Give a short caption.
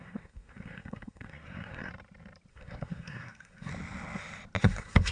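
A hooked fish splashing at the surface close by as it is brought in, with water sloshing and sharp knocks of handling.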